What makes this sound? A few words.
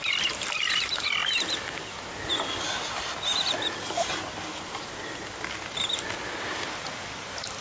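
bird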